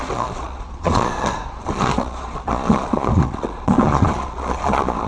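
Cardboard, papers and loose junk in a cardboard box rustling, scraping and knocking as the box is handled and tipped into a bin, with several irregular sharp knocks.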